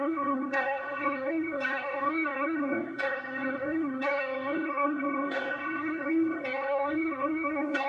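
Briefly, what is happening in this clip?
A single large church bell, bell 1 of the tower, swinging alone for the pre-ringing. Its clapper strikes in an even rhythm, each stroke ringing on under the next.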